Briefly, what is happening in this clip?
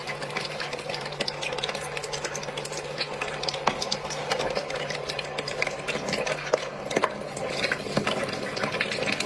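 Metal tongs stirring liquid in a stemmed wine glass, with continual clinking and a dense crackle, over a low steady hum.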